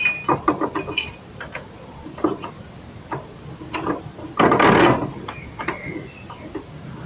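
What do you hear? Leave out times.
Irregular metallic clicks and scrapes of a bolt and socket tool being worked by hand into the rear engine mount bracket, with a few short clinks that ring briefly.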